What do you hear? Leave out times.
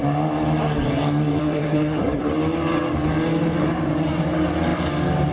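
Several Citroën 3CV race cars' small air-cooled flat-twin engines running hard together at different pitches, rising and falling as the cars accelerate and lift off.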